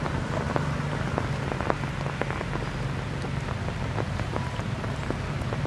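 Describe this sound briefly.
Steady rain falling, a constant hiss with many separate drops striking close by.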